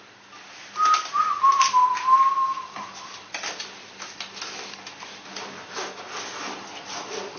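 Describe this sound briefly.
Masking tape being handled, torn and pressed down.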